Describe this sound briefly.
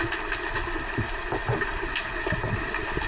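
Underwater ambience of a pool during an underwater hockey game, heard through an underwater camera: a steady hiss and hum with frequent sharp clicks and knocks, and louder bubbling rumbles in the later part.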